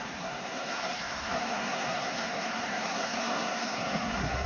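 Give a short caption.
Steam train standing at a station platform.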